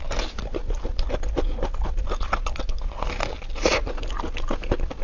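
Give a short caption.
Biting into and chewing a crumb-crusted cream puff: a run of crisp crunches from the crumb coating mixed with chewing.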